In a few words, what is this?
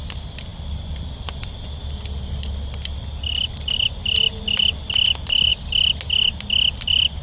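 cricket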